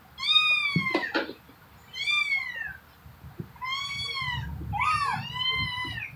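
A cat meowing repeatedly: about five drawn-out meows, each rising and then falling in pitch, with a few short clicks among the first ones.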